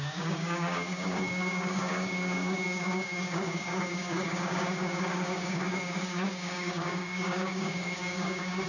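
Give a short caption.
Electric random-orbit palm sander starting up and running steadily with a hum and a high whine as it sands a wooden cabinet face frame, smoothing out router burn marks at the corners.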